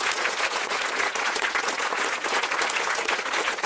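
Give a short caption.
Crowd applause, many hands clapping in a dense, steady patter that starts abruptly a moment in.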